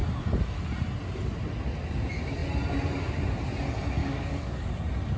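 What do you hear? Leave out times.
Amtrak Superliner bilevel passenger cars rolling past close by: a steady rumble of steel wheels on rail.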